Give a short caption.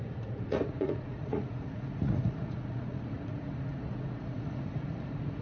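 A steady low machine hum.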